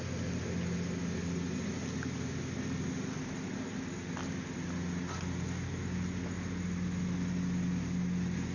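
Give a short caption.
1967 Ford Galaxie 500's engine idling steadily. A few sharp clicks.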